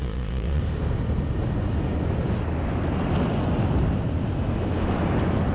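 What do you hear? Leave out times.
Small motorcycle being ridden, its engine rumble mixed with heavy wind noise on the helmet microphone.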